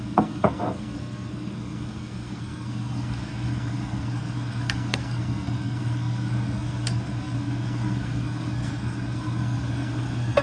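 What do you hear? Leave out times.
A spoon stirring mung bean stew in a stainless steel pot on the stove, with sharp clinks against the pot.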